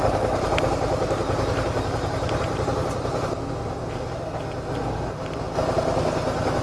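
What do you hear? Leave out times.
Suzuki SV650's V-twin engine at low speed, heard from the rider's seat.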